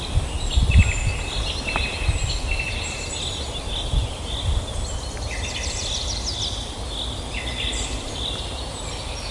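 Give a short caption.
Several songbirds singing over a steady background hiss: repeated chirps and fast high trills, one phrase after another.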